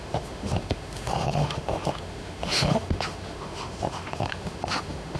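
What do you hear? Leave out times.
Pug chewing and gnawing on a plush toy, biting at the fabric and its cotton stuffing in irregular bites.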